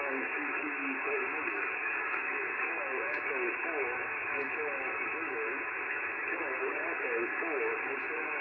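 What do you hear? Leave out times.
HF amateur radio receiver audio on the 40-metre band: a distant single-sideband station's voice coming through a steady hiss of band noise, with thin, narrow audio and no highs.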